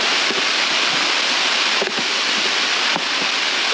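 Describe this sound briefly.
A steady hiss of background noise with a few light clicks and taps from the black plastic heater box being handled.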